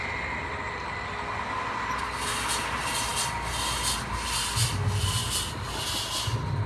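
Fog machine hissing out fog in a run of short pulses lasting about four seconds, over a steady rushing background with a few low rumbles.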